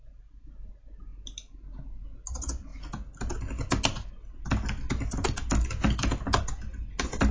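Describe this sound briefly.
Typing on a computer keyboard.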